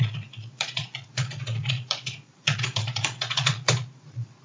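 Computer keyboard typing in quick runs of keystrokes, in three bursts that stop a little after three and a half seconds in.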